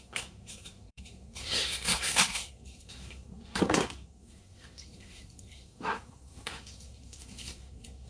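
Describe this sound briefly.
Kitchen knife scraping scales off a whole tilapia and knocking on a plastic cutting board: irregular scrapes and sharp clicks.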